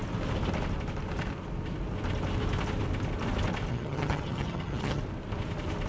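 Onboard sound of a Leyland Olympian double-decker bus under way, its Cummins LT10 inline-six diesel engine running with a steady low hum under road noise. The bodywork rattles and clicks throughout.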